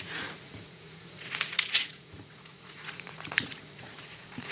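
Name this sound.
catalogue pages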